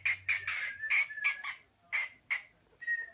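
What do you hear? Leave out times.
Cockatiel singing.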